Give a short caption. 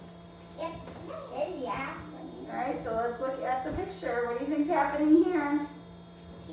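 Speech: young children's voices talking or reading aloud in a small room, over a faint steady hum.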